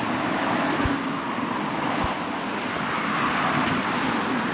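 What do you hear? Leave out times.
Steady road traffic noise from a nearby street, swelling gently now and then as vehicles pass.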